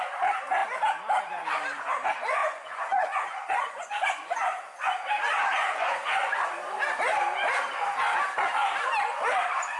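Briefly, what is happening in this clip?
A pack of boar-hunting dogs barking and yelping without pause, many voices overlapping.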